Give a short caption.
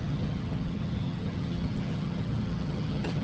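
Steady low hum of an electric train.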